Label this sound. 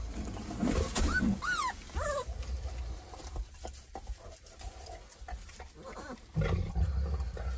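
dog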